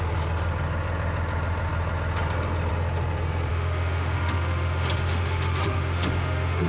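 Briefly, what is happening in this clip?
Tractor engine running steadily, heard from the driver's seat.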